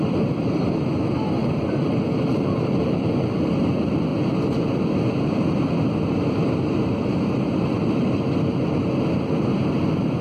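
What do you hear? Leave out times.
Steady engine and airflow noise inside an Airbus A320's cabin on approach.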